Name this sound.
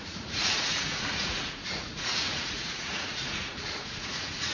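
sound installation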